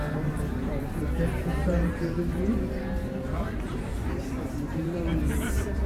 Broadway Market Atmosphere - Hackney Broadway Market, London, UK
A wander along the Broadway Market and back.